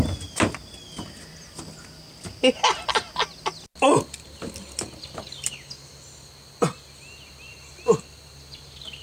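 A few knocks and thumps on wooden dock boards, some short wordless vocal sounds, and isolated clicks, with faint bird chirps in the background.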